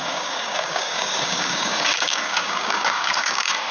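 Model train running on its track: a steady running whir, then, from about halfway through, a quick run of clicks and rattles as its wheels cross rail joints while it passes close by.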